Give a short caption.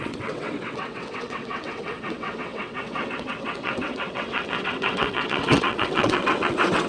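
Steam exhaust chuffs of the 15XX-class pannier tank No. 1501, played back as a DCC sound file through the small built-in speaker of a running Rapido 15XX model locomotive.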